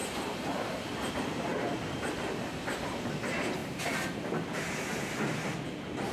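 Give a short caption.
Factory conveyor line with pneumatic cylinders: several bursts of compressed-air hiss and many sharp clacks as the actuators fire and wooden parts knock along the belt, over steady machine noise.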